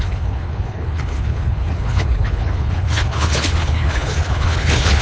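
Bagged garden soil pouring out of a plastic bag into a raised bed, a rustling, crinkling hiss that builds from about one and a half seconds in, over a steady low rumble.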